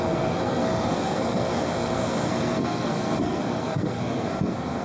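Steady, distant drone of an AC-130 gunship's four turboprop engines overhead. In the second half come several short, dull low pops, the sound of its 40mm Bofors autocannon firing at a distance.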